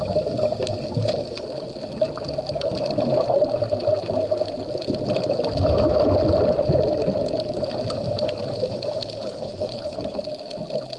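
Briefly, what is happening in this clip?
Scuba diver's breathing through a regulator underwater.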